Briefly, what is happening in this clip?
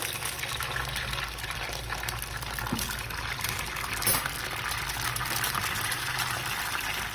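Food frying in a pan: a steady sizzle with many small crackles.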